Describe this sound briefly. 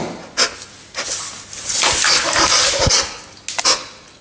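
Wet squishing and smearing of a soggy food mess being mashed and squeezed by bare hands, in irregular bursts.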